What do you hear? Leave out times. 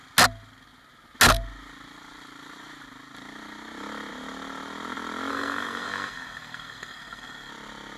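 KTM 400 EXC four-stroke single-cylinder dirt bike engine running at low to middling revs, the revs rising and falling several times as the throttle is opened and closed.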